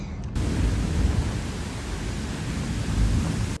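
Wind rushing through the leaves of trees, with gusts buffeting the microphone as a low rumble that swells twice. It starts about half a second in and cuts off just before the end.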